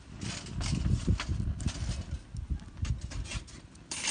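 Firewood burning vigorously in an open fire pit, crackling and popping, over a low, uneven rumble; it starts about half a second in.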